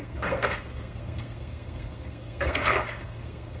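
Paper and a book being handled out of a cardboard subscription box: a few light taps early on and a brief rustle of paper about three seconds in.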